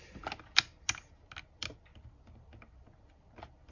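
Plastic Lego plates and bricks clicking and knocking as they are handled and pressed together on a Lego baseplate: a quick run of sharp clicks in the first two seconds, the loudest a little under a second in, then a few scattered ones.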